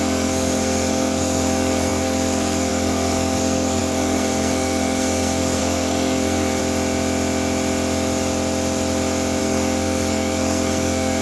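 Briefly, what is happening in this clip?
Workshop machinery running steadily in a paint bay: an even, unchanging hum with a constant high hiss of air.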